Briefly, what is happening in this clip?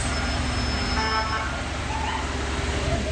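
Fire rescue truck backing up.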